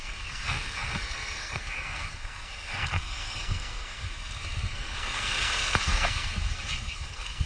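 Wind buffeting the microphone with an uneven low rumble, over small waves and water sloshing at the shoreline.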